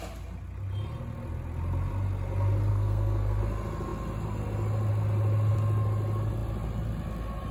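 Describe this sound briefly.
JCB 3DX backhoe loader's diesel engine running, its revs rising and falling as the loader works crushed stone.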